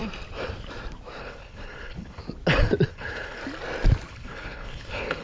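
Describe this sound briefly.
Scattered knocks and thumps in a small aluminium fishing boat as a fish is brought into the landing net.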